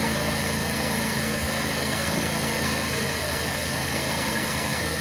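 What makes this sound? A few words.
engine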